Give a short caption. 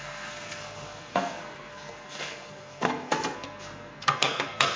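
Stainless-steel QS-9J bowl chopper: scattered knocks and clunks of metal bowl and lid as greens are loaded and the lid is fitted.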